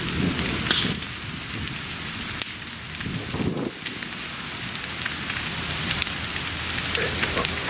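A burning trailer and the debris around it crackling: a steady rushing noise dotted with many small sharp pops.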